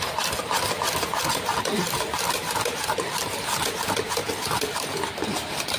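Wire balloon whisk beating thick cake batter in a metal bowl: rapid repeated strokes, the wires clicking and scraping against the bowl.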